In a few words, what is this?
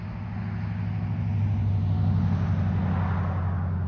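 vehicle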